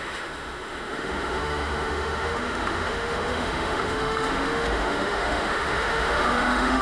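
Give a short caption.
Two-stroke Rotax kart engine at racing speed.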